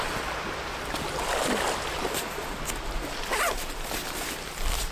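Two short rasping rustles, about one and a half and three and a half seconds in, from clothing and gear handled close to the microphone, over a steady wash of sea waves.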